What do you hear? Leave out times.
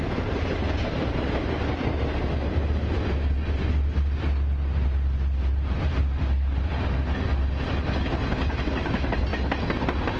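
Freight cars of a long mixed freight train rolling past.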